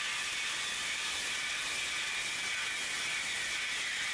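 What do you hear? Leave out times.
Electric motor of a marble floor grinding and polishing machine running.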